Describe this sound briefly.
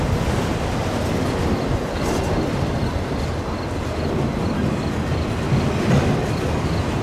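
Autorack freight cars rolling past at track level: a steady heavy rumble and rattle of steel wheels on the rails.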